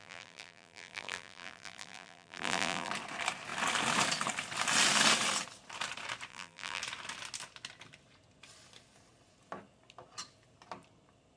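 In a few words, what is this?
plastic bag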